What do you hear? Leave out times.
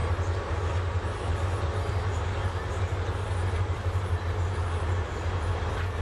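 Diesel locomotive of an express passenger train running steadily: a constant low engine hum over an even train noise that neither rises nor falls.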